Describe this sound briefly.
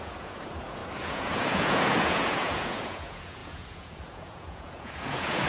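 Ocean surf.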